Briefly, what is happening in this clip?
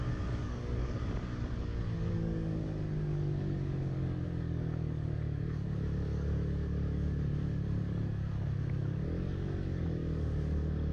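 Yamaha MT-15's single-cylinder engine running at speed through a series of bends, with wind rushing over the camera microphone.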